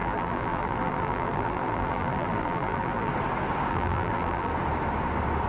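Steady urban traffic noise with no clear single event. A low engine rumble comes in about four seconds in, and a thin steady tone sits underneath.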